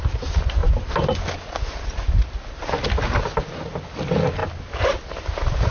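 Wind rumbling on the microphone in an aluminum canoe, with scattered knocks and clinks as a landing net holding a freshly caught fish is handled.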